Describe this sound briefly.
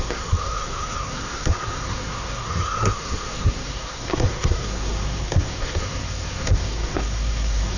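Computer mouse buttons clicking.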